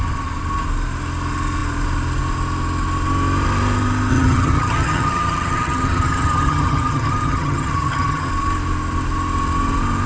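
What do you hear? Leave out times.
BMW R1150GS Adventure's air/oil-cooled boxer-twin engine running at road speed, its note rising and falling gently with the throttle, over heavy wind and road noise.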